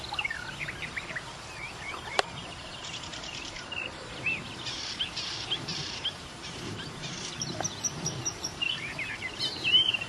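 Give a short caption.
Wild songbirds chirping and singing over a low outdoor background.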